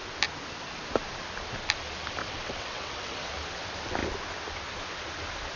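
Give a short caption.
Steady rushing outdoor noise with scattered sharp clicks and a few dull knocks.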